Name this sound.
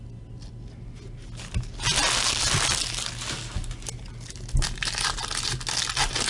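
trading cards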